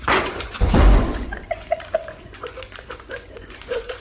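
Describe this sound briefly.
Muffled, stifled laughter behind a hand.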